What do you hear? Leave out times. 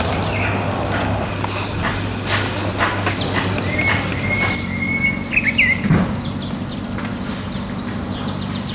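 Outdoor garden ambience with birds calling.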